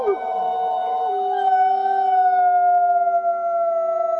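A chorus of wolves howling together, several voices at different pitches overlapping. One voice drops steeply just after the start, while the others hold long notes that slowly fall.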